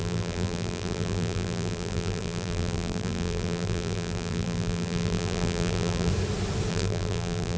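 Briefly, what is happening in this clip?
Wind rumbling and buffeting on the microphone over a steady low engine hum.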